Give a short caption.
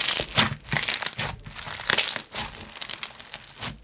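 Bingsu bead slime being squeezed and worked by hand, giving dense, irregular crackles and crunches as the beads pop.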